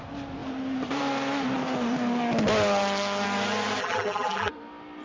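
Hillclimb competition car's engine at high revs as it drives past close by. Its pitch dips and it is loudest about halfway through. Near the end the sound cuts off abruptly to a quieter, more distant scene.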